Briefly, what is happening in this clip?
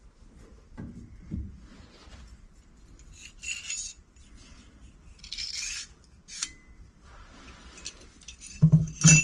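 Metal lathe running with the brazed cast iron pulley turning on it: a steady motor hum under a scraping, rasping sound of the metal being worked.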